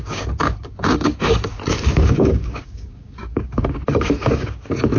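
Fiskars scissors snipping through stiff cardstock in a run of short, irregular cuts, with a brief pause a little past halfway.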